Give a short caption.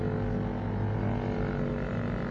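Vibracussor vibration-therapy device running against the knee: a steady electric motor hum.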